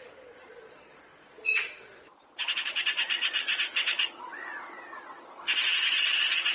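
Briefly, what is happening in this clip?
Eurasian magpie calling.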